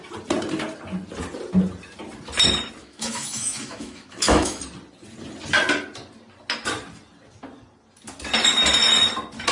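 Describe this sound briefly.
Toiletries, bottles and brushes clattering and knocking on a hard sink counter and bathtub as cats knock them off. Several bursts of rattling clatter with sharp knocks between.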